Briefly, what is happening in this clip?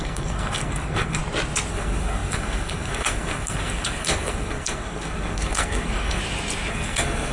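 A person eating with her fingers: faint chewing and mouth smacks with scattered sharp clicks.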